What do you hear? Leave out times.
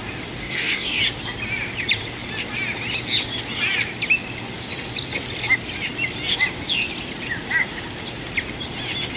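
Bird chorus: many short chirps and calls scattered throughout, over a steady high-pitched insect drone.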